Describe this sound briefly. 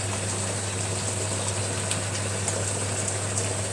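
Green beans in tomato sauce simmering in a frying pan over a gas flame: a steady sizzling, bubbling hiss with a few faint pops, over a constant low hum.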